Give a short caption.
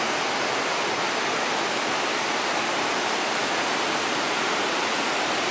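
A river flowing: a steady, even rush of water that does not change.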